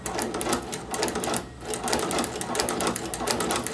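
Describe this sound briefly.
Hand-cranked Chinese leather patcher sewing machine stitching leather, its needle and feed mechanism clattering in rapid clicks as the hand wheel turns.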